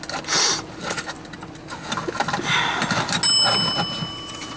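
Handling rustle, then a single sharp metallic ting about three and a half seconds in that rings on and fades.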